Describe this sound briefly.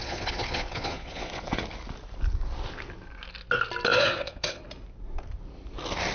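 Ice cubes dug out of an ice chest by hand, a rustling, crunching clatter.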